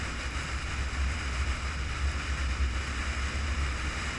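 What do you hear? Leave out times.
Steady road and wind noise of a car cruising at highway speed on pavement: a deep, constant rumble with an even hiss above it.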